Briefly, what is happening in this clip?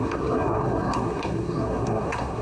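Scattered clicks and light scrapes of a garden-hose coupling being twisted tight by hand onto a plastic lawn sprinkler's threaded inlet, over a steady low hum.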